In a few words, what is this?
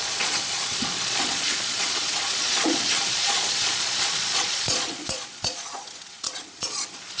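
frying pan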